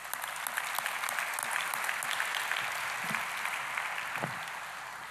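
Audience applause, with one person's claps close to the microphone standing out sharply at about three a second for the first two seconds or so; the applause then thins and fades out.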